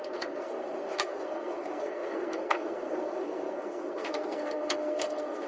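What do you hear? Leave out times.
Wooden strips knocking against each other and the workbench as they are handled and laid out between bar clamps: a few sharp knocks.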